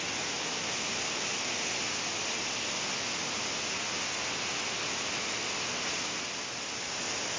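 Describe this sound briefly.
Waterfall crashing into its plunge pool and white water cascading over boulders: a steady, dense rush of falling water.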